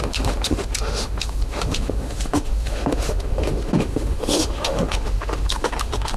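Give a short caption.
Close-up chewing and wet mouth smacking of rice, with irregular clicks. Fingers scrape and tap on a stainless steel plate as the rice is gathered by hand.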